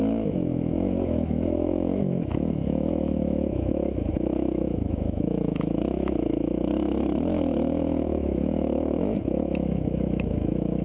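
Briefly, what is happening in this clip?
Dirt bike engine running under load, its pitch rising and falling again and again as the throttle is opened and closed on a rough trail.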